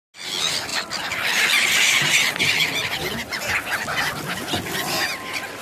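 A large flock of gulls calling together, many high calls overlapping in a dense chorus. It is loudest in the first couple of seconds and thins out toward the end.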